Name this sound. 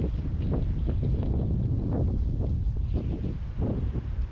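wind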